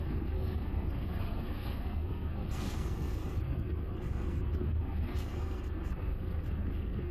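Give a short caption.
Sportfishing boat's engine running with a steady low drone, with water rushing and splashing along the hull and wind on the microphone.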